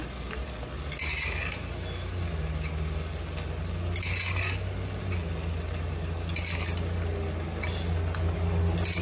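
A cooking utensil clinking and scraping against a pan in four short bursts, about one every two and a half seconds, as the ackee is stirred into the saltfish.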